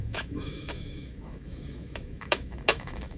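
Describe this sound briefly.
Irregular small clicks, taps and rustles of hands handling the plastic chassis, wiring and parts of an RC rally car, with some cloth rustling.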